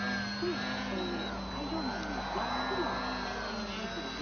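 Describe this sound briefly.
Electric motors and propellers of two small RC 3D aerobatic planes hovering nose-up, a steady whine whose pitch wavers up and down as the throttle is worked to hold the hover.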